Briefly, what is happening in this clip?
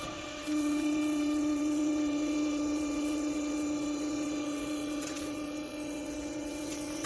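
Small vertical baler's hydraulic power unit switched on: electric motor and pump running with a steady hum.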